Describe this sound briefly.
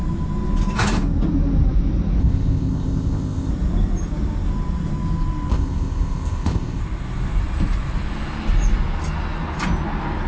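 Tram running on its rails: a steady low rumble from the wheels and running gear, with the motor whine sliding up and down in pitch as the tram speeds up and slows.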